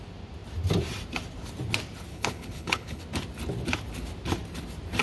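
Humvee accelerator pedal and throttle linkage being pumped by foot, clicking or knocking about twice a second, some strokes with a low thud and rubbing between them. The pedal is sticking, which the owner traces to a rusted timing advance on the DB2 injection pump.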